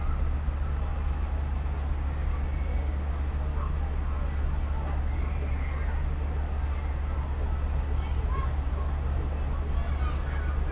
Mateckiego street, Piatkowo district, Poznan - firetruck
after a heavy storm a lot of water gathered behind the building so a fire brigade has been called to pump out all the water. hum of the fire truck's engine, blips of fireman shortwave transmiter and bitcrushed conversation over the radio. dogs barking with fantastic reverb over the nearby big apartment buildings. kids playing in the water, running around in their wellingtons (roland r-07)